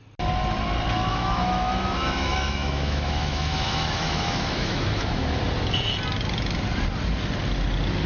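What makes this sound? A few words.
street traffic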